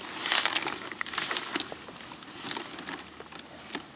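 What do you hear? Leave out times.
Footsteps on rocky ground: irregular clicks and scrapes of boots on stone.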